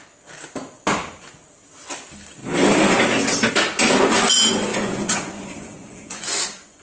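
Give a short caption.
Cordless drill/driver backing out the screws of an engine's camshaft cover.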